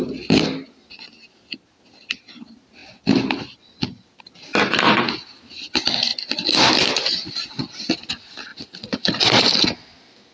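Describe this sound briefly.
Packing tape being peeled off a cardboard shipping box, with the cardboard scraping and rustling under the hands, in about five separate pulls.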